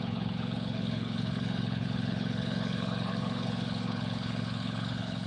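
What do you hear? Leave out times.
Riding lawn tractor's engine running steadily as the tractor drives slowly along.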